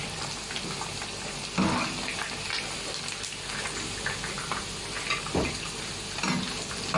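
Chicken pieces sizzling as they fry in oil in a nonstick pan, fried through and nearly done. A metal slotted spatula scrapes and stirs through them in several separate strokes, the loudest near the end.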